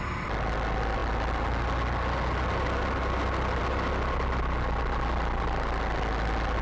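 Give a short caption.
Go-kart engine running at a steady, near-constant pitch with a low rumble.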